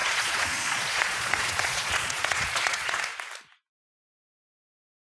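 Audience applauding, a dense patter of many hands clapping that fades out about three seconds in.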